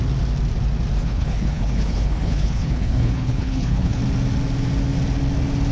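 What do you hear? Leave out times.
Vehicle engine and tyre noise on a wet road, heard from inside the cab while driving: a steady low hum over an even rushing noise.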